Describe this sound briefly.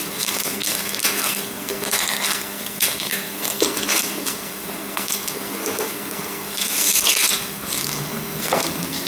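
Film leader and a projector's take-up reel handled by hand: faint scattered clicks and rustles as the film end is tucked into the reel hub and wound on.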